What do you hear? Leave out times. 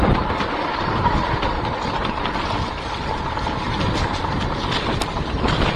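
Mountain bike riding fast down a rocky dirt trail: wind buffeting the microphone over tyre noise and the rattle of the bike.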